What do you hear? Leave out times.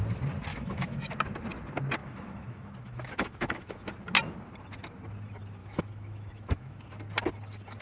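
Scattered metallic clinks and knocks of tools and parts as a manual transmission is pried off its dowel pins and worked down onto a floor jack under a car, over a low steady hum.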